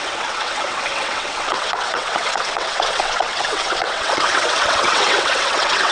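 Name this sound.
knife chopping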